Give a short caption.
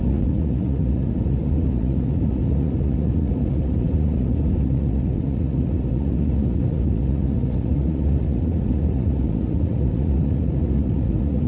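Steady low rumble of an Airbus A321 in flight, its jet engines and the rushing air heard from inside the passenger cabin, unchanging throughout.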